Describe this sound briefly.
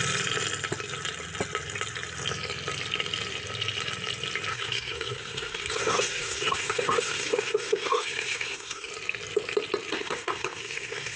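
Sliced onion sizzling loudly in hot oil in a metal pot, with many sharp clicks and scrapes of stirring against the pot.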